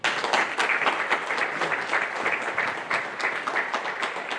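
An audience applauding: dense hand-clapping that breaks out suddenly a moment in and carries on steadily.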